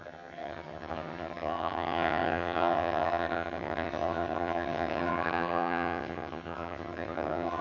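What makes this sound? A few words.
crowd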